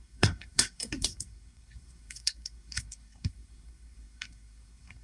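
Metal spudger clicking and tapping against a smartphone's subboard connectors and plastic frame as flex-cable connectors are pried and unlatched: a quick cluster of sharp clicks in the first second and a half, then scattered faint ticks.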